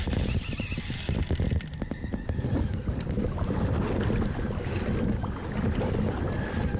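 Wind buffeting the camera's microphone as a steady rumble, with many small clicks and knocks from a spinning reel being wound and the rod being handled.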